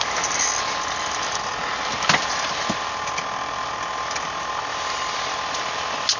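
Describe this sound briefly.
A few scattered sharp clicks and knocks of fishing rods and tackle being handled.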